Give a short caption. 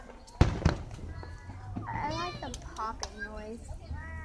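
Aerial fireworks shells bursting.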